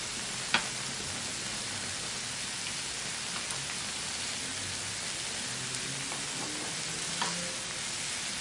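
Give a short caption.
Lobster meat, shrimp and scallops sizzling on the hot griddle ring of an electric hotpot grill, a steady hiss, with a few sharp clicks of metal tongs against the pan.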